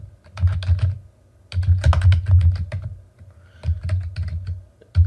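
Computer keyboard being typed on in several quick bursts of keystrokes with short pauses between them.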